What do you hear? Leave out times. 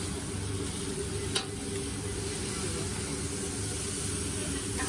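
A steady low rumble with food sizzling on a steel flat-top griddle.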